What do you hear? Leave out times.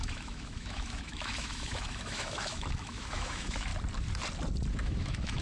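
Hands digging and groping in wet mud and shallow water.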